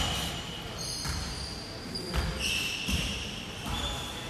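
A basketball bouncing a few times on a hardwood court, with short high sneaker squeaks on the polished floor, echoing in a large gym.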